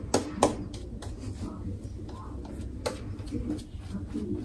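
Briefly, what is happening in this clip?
Semogue Owners Club boar-bristle shaving brush working lather over a freshly shaved scalp: soft, scratchy brushing strokes.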